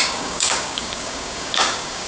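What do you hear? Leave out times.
Light, scattered metallic clicks and taps of a small open-end wrench working the nut and bolts of a handlebar phone-mount clamp as it is tightened.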